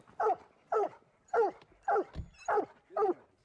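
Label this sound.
dog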